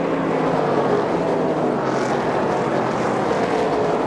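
NASCAR race trucks' V8 engines droning steadily on the track after the finish, with the pitch easing down a little as they slow.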